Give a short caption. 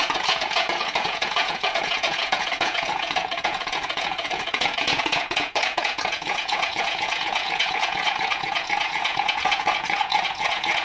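Wire whisk beating a single egg yolk in a plastic bowl: a steady run of rapid clicking, scraping strokes against the bowl.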